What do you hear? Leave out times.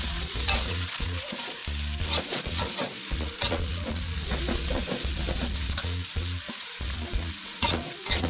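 Stir-frying in a wok: vegetables and sliced sausage sizzling steadily in hot oil, while a metal spatula scrapes and clicks against the pan over and over as the food is tossed.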